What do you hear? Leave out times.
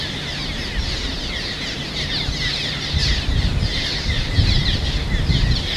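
A large flock of small birds chirping and twittering, many calls overlapping in a dense, unbroken chorus.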